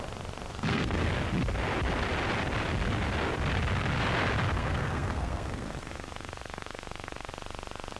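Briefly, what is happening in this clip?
Heavy artillery bombardment.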